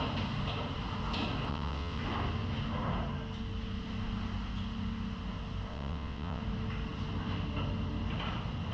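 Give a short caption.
A boat's engine running with a steady hum.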